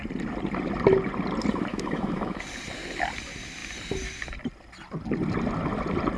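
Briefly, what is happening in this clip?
Underwater breathing through a scuba regulator.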